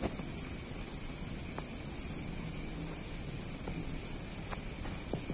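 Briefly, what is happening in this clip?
Night insects trilling: one steady, high-pitched, finely pulsing note with a fainter lower note beneath it, and a few faint ticks now and then.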